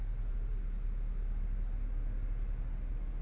Zhongshan N. Rd., Zhongshan Dist - walking on the Road
Walking on the road （ZhongShan N.Rd.）from Nanjing W. Rd. to Chang'an W. Rd., Traffic Sound, Binaural recordings, Zoom H4n + Soundman OKM II
20 January 2014, 13:11